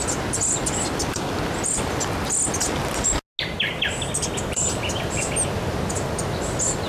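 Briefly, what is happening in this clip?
Bush ambience: short, high insect chirps repeating irregularly over a steady hiss.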